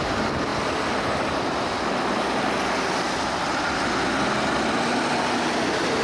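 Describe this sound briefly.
UK emergency vehicle siren, after a stretch of steady rushing wind and road noise: it sounds two slow rise-and-fall wails.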